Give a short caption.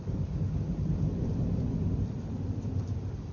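Heavy rain falling steadily throughout.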